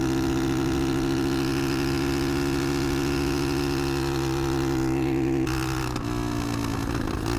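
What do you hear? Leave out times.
Small Harley-Davidson motorcycle engine running at a steady, high throttle while riding at road speed, with wind rushing over the handlebar microphone.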